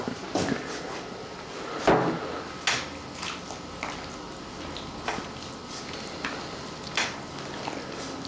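Hands mixing flour and water into pizza dough in a large basin, with scattered knocks and clicks against the bowl, the loudest about two seconds in.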